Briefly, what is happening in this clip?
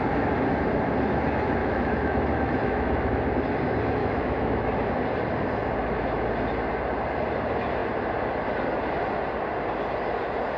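Long diesel-hauled passenger train rolling past on the rails, its coaches' wheels rumbling and clacking. The sound fades steadily as the tail of the train draws away.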